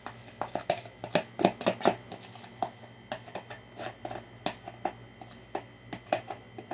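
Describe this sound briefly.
Thick cream-cheese and fruit-filling mixture sliding and plopping out of a plastic container into a baking dish, with irregular taps and clicks as the container is shaken and handled.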